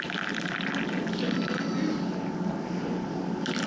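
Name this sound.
liquid pouring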